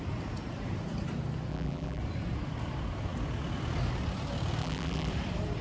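Steady street traffic noise, a continuous low rumble of vehicles with no single distinct event.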